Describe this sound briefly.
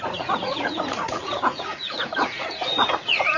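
A flock of chickens, hens and growing chicks, clucking and cheeping continuously as they forage.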